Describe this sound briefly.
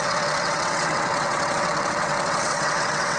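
Caterpillar C7 7.2-litre inline-six diesel engine of a 2007 Freightliner M2, heard close up under the open hood, idling steadily.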